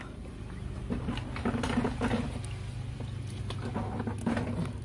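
Shallow muddy water sloshing and splashing as hands stir and grope in a puddle, with scattered sharp clicks and knocks; the loudest knock comes about four and a half seconds in.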